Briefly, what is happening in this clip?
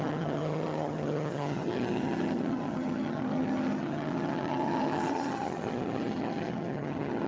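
Engines of several Lightning Sprint cars racing together, their notes rising and falling in pitch, overlapping throughout.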